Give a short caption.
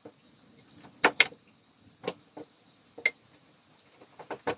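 Heavy rain as a loud steady hiss.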